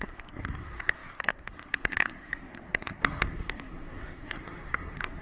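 Nylon rain jacket rustling and crinkling as it is handled right at the microphone: irregular sharp crackles over a low rumble of wind and surf.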